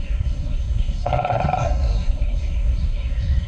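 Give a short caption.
Great spotted woodpecker drumming on wood.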